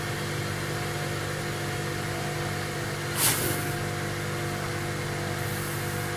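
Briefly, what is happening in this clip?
Small micro disc sander built from an old hard disk drive, its spindle motor turning the sanding disc with a steady whir and hum.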